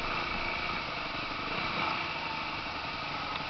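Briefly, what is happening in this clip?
Dirt bike engines running at low speed over a rough track, rising and falling in pitch several times as the throttle opens and closes, with a few knocks from the rough ground.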